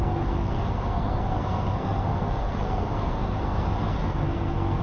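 Royal Enfield Himalayan's single-cylinder engine running steadily at highway cruising speed, mixed with a loud, even rush of wind and road noise.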